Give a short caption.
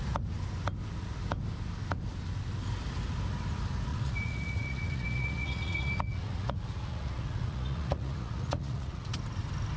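Steady low rumble of street traffic.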